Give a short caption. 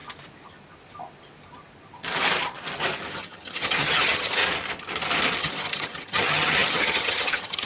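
Goods being packed into a cardboard box.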